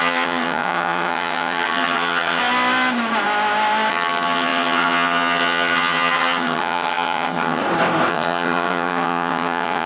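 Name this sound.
car engine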